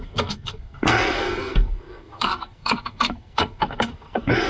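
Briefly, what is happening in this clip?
Screwdriver turning the screws on a plastic inline duct fan's casing: a string of small sharp clicks and ticks.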